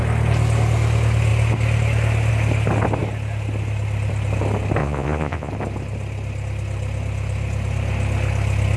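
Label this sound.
aircraft engine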